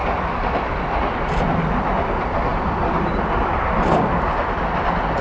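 Industrial Austerity saddle-tank steam locomotive No. 22 working hard as it approaches, heard as a steady rumble of exhaust and running gear. A couple of short sharp clicks come about one and a half and four seconds in.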